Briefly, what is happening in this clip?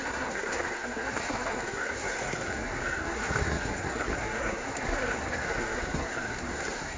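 Electric mountain bike ridden over a rough gravel and stone track: a steady rumble of tyres and rattle, with the mid-drive assist motor whining steadily while pedalling.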